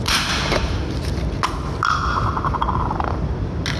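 Aerosol spray-paint can being handled and shaken: sharp clicks, then the can's mixing ball rattles in quick strokes for about a second.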